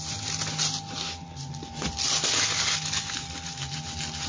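Paper release backing from self-adhesive vinyl floor tiles rustling and crinkling as it is handled and crumpled, in irregular crackly bursts.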